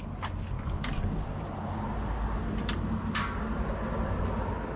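Wind buffeting the microphone with a steady low hum beneath it, and a few sharp clicks, two of them close together about three seconds in.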